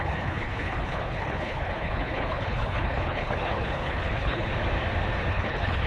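Boeing 787-9 jet engines at taxi power as the airliner rolls along the taxiway: a steady rushing hum with a faint steady high whine.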